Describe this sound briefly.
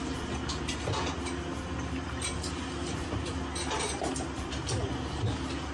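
Serving tongs, ladles and dishes clinking and knocking a few times at a hot pot table over a steady low hum.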